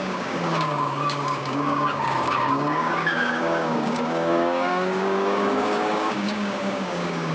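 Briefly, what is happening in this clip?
Rally car's engine heard from inside the cabin, its revs climbing and dropping again and again through the gear changes, with the tyres squealing through corners several times.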